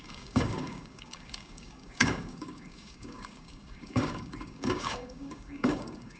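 Metal spoon stirring rice in a metal cooking pot, with about five sharp clanks of the spoon against the pot, spaced irregularly.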